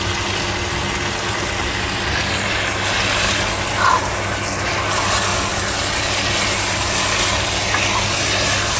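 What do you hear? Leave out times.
Chicken pieces sizzling as they fry in spiced oil and tomato in a deep non-stick pot, stirred and turned with a spatula, over a steady low hum from the electric cooktop.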